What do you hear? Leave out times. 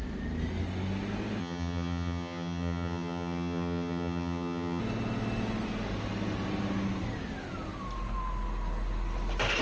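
Cat 966G wheel loader working, its diesel engine revving up and down, with the backup alarm beeping as it reverses.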